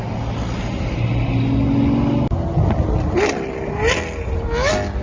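Steady engine and road noise of cars at highway speed. Then, after a cut, a Lamborghini Aventador's V12 revs three times in quick succession, each rise in pitch ending in a sharp crack.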